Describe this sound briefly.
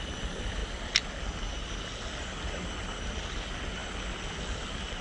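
Wind buffeting the microphone over steady mangrove-creek ambience.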